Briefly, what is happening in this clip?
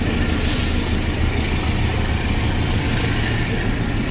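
CC 206 diesel-electric locomotive hauling a long passenger train away: a steady low engine drone.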